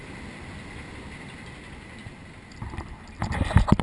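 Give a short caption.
River rapids ride raft drifting through a calm stretch of channel: faint steady water and ride ambience with a few light ticks.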